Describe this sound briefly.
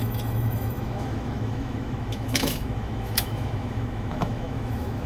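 A few light clicks and clinks from handling a phone charging-port board and small tools on a repair mat, over a steady low hum.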